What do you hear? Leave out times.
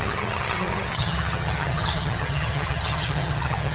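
Shallow forest stream trickling, with insects buzzing close by.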